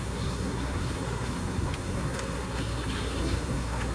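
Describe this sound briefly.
Small birds chirping, with a couple of short trills, over a steady low rumble.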